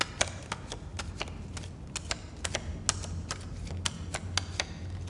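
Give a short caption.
Playing cards being dealt and laid down on a wooden floor: a run of soft, irregular flicks and taps over a low steady hum.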